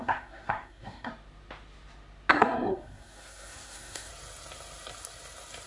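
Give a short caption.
Diced onions frying in melted butter in a stainless steel saucepan.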